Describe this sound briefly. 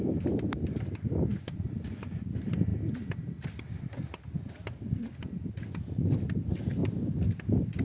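Footsteps on the planks of a wooden boardwalk, a steady run of light knocks, with gusts of wind rumbling on the microphone.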